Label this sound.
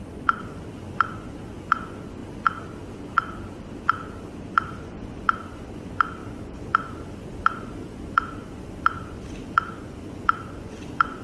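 metronome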